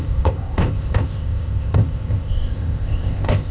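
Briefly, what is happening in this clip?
Meat being chopped with a cleaver: about eight sharp, irregularly spaced strokes over a steady low rumble.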